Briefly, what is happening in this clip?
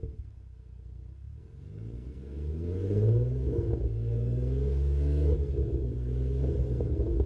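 Nissan Altima SE-R's 3.5-litre V6 being free-revved while parked, heard from behind its dual exhaust: repeated quick blips that rise sharply and fall back, with the engine settling between them.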